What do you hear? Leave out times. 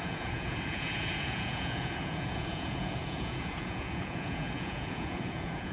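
Jet engines of an Airbus A320-family airliner running at taxi power, a steady loud whine and rush of jet noise.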